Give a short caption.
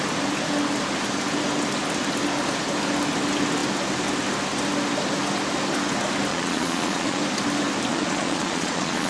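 Marine aquarium's water circulation running: a steady rush of flowing, trickling water with a low steady pump hum underneath.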